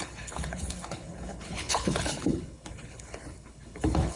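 Two Bengal kittens play-fighting on a hardwood floor, their paws scrabbling and thumping as they tumble over a stuffed toy, in irregular bursts with louder knocks about one and a half seconds in and again near the end.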